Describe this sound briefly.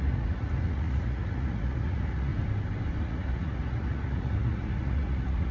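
Steady low rumble of a moving vehicle's engine and tyres on the road.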